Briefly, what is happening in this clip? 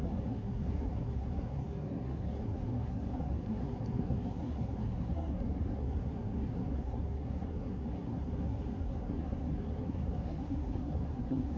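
Steady road and engine noise inside the cabin of a vehicle cruising at highway speed, a dense low rumble that holds even throughout.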